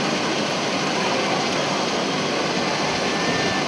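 Steady hubbub of a crowd of spectators, a dense even wash of chatter with no single voice standing out.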